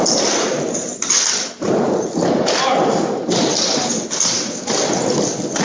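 JROTC drill team's boots and drill rifles thudding and tapping on a wooden gym floor, with knocks falling every half second to a second.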